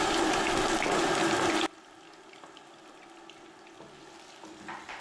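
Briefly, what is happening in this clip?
Chopped onions sizzling in hot cooking oil in a pot, loud and steady.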